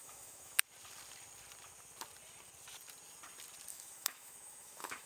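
Scattered clicks and soft crackles of soil and roots as taro corms are pulled off an uprooted plant by hand. The sharpest click comes about half a second in, with a few fainter ones after.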